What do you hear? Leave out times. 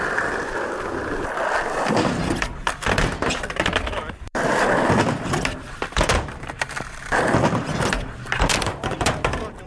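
Skateboard wheels rolling over concrete, broken by repeated sharp clacks of the board's tail popping, hitting ramp edges and landing.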